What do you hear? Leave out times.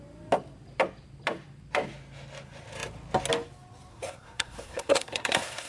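Machete knocking and chopping at split green bamboo pipes: irregular sharp cracks and knocks, with a few bursts of rapid cracking and scraping as the blade works along the inside of the split pipe.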